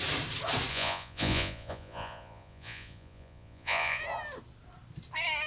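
A tortoiseshell cat meowing twice, two drawn-out meows about a second apart, the second falling in pitch, from a cat wanting to go out into the snow. Earlier there is a rustling noise and a single sharp thump, which is the loudest sound.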